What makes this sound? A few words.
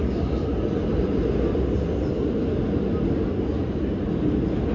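subway train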